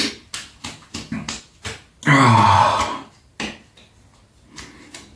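A man's short breath, then a louder voiced sigh a little over one and a half seconds in, with a few light clicks and taps before and after it.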